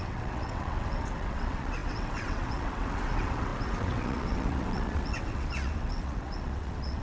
Kaliningrad, Russia, standing at submarine
Museum of Oceans, standing at russian submarine
Kaliningrad, Kaliningradskaya oblast, Russia, 8 June 2019, 19:25